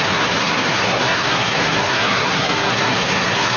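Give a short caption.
Muddy floodwater rushing in a fast, churning torrent through a breach in the Kushiyara river bank: a steady, unbroken loud rush of turbulent water.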